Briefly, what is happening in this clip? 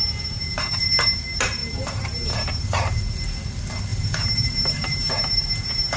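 Metal spatula scraping and knocking against a granite-coated nonstick pan, breaking up and stirring milk-soaked semolina frying in ghee, in quick irregular strokes.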